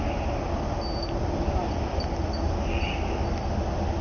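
Steady outdoor background noise with a low rumble, and a brief sharp click about a second in.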